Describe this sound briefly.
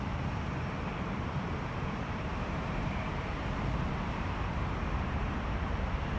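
Jet engines of a four-engine Airbus A340 running at taxi power as it turns on the runway: a steady rush.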